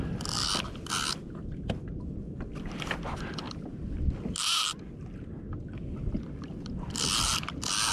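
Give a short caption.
A conventional fishing reel cranked in several short spells, its gears whirring as line is wound in on a hooked fish.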